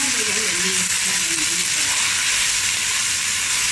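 Cut okra frying in oil in a pan, giving a steady sizzle while a spatula turns it.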